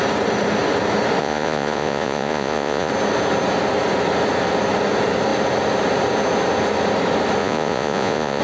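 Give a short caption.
Ship's engine-room machinery running steadily: a loud, even drone with a few steady tones in it.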